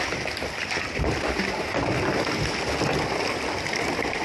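Plastic fish crates and fish being handled on a wooden boat deck: several irregular sharp knocks and clatters, heard over a steady hiss of wind and sea.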